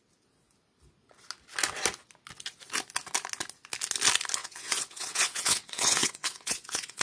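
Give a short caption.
Foil wrapper of a Topps Mini trading-card pack being torn open and crinkled by hand.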